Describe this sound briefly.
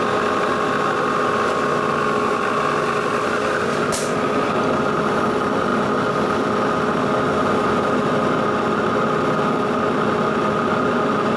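Lodge & Shipley metal lathe running with a steady, multi-toned hum, spindle turning for a light finishing pass.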